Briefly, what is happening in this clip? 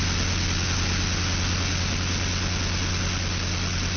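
Aircraft engine droning steadily in flight under heavy wind and propeller rush.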